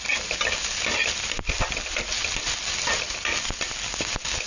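Chopped onion, garlic and ginger sizzling in hot mustard oil in a steel pan while being stirred, the spatula scraping and clicking against the pan: the tadka being browned. One sharp, louder clack about one and a half seconds in.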